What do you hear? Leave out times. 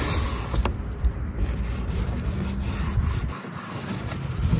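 Soft rubbing and handling noises from a gloved hand working close to the microphone.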